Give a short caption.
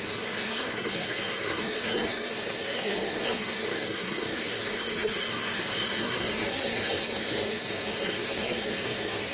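Home-built apple pulping machine running, its spinning drum chopping apples into pulp.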